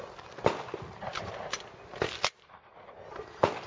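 A string of sharp, irregularly spaced cracks and knocks, the loudest about two-thirds of a second in and again near the end, with a brief near-quiet gap in the middle.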